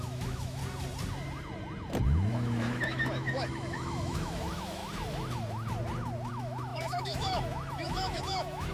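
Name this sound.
police siren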